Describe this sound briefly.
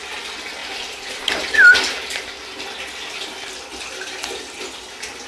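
Puppies playing and scuffling on a stone floor over a steady background hiss.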